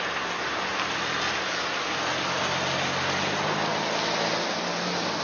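Street traffic noise: a steady rush with the low hum of a vehicle engine that grows stronger partway through.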